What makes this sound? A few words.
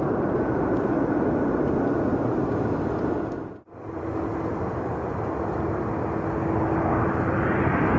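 jet engine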